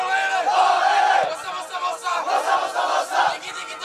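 A team of young footballers shouting together in a huddle for a celebration chant. It starts loud and sudden with a long held shout lasting about a second and a half, then goes on in shorter, uneven shouts.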